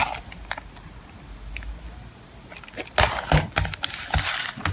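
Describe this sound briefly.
Cellophane shrink-wrap on a plastic CD jewel case crinkling as fingers handle and turn the case, with sharp clicks of the plastic.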